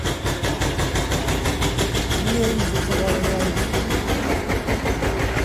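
Demolition excavators running steadily, a low diesel engine drone with a fast, regular clatter over it.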